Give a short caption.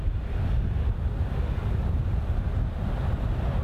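Wind buffeting the camera microphone: a steady, loud low rumble that swells and dips.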